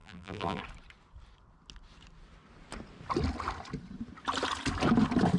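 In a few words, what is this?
fish splashing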